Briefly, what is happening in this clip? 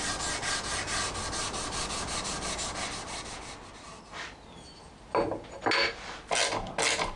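Hand strokes of an abrasive tool over wood.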